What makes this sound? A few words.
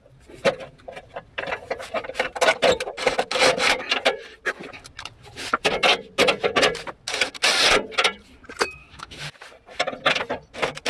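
cordless drill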